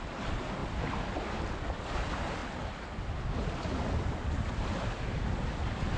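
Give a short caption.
Wind buffeting the microphone with a heavy, gusting rumble, over Baltic Sea waves washing onto the shore.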